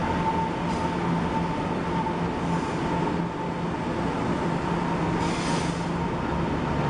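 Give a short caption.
Taiwan Railway electric multiple-unit train running through the station: a steady rumble with a constant whine.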